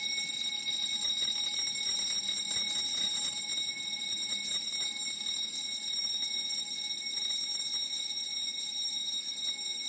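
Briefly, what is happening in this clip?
Building fire alarm sounding a loud, steady, continuous high tone, signalling the evacuation.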